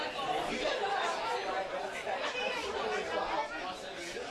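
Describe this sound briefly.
Several people talking at once close by, an indistinct chatter of voices that never breaks into clear words.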